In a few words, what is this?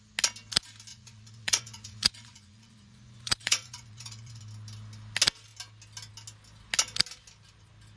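BB gun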